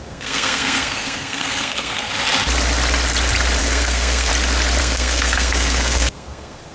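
Battered corn dogs deep-frying in hot oil, a dense sizzle full of small crackles. It grows louder a little under two and a half seconds in and stops suddenly near the end.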